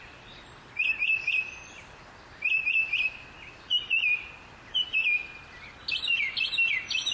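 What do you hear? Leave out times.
Northern mockingbird singing: a string of short phrases, each a quick run of repeated, similar notes, with brief pauses between phrases, over a steady faint background hiss.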